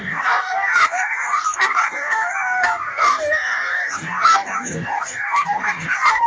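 A harnessed sled dog team barking, yipping and howling all at once, a dense, continuous din of many dogs with sharp barks cutting through: the excited clamour of sled dogs held back at a race start.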